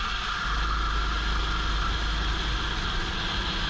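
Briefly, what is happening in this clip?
Racing kart engine running hard, heard from a helmet-mounted camera.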